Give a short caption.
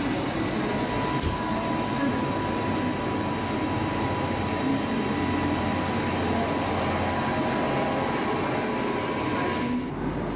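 Station noise with a steady thin whine from a train at the platform.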